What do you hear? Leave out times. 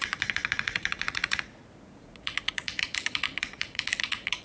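Fast typing on a Keychron C3 Pro gasket-mount mechanical keyboard: dense runs of key clacks in stretches broken by brief pauses.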